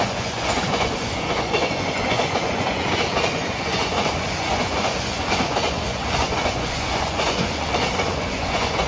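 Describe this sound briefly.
Container freight train hauled by an EF510 electric locomotive passing close by.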